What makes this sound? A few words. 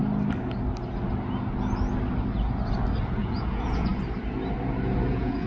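engine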